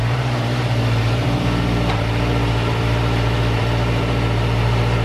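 Mazdaspeed 3's turbocharged 2.3-litre four-cylinder idling steadily right after starting. It is running smoothly on its first start after a full EGR delete.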